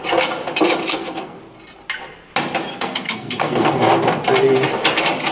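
Stainless-steel flame tamers of a gas grill clattering and scraping against the burner chamber as they are hooked into place, a run of metal clicks and knocks with the sharpest knock about two and a half seconds in.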